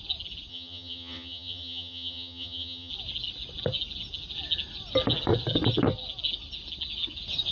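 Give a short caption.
A chorus of frogs and insects making a steady high trilling, with scattered knocks and clicks of things being handled.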